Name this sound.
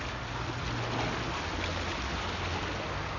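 sea waves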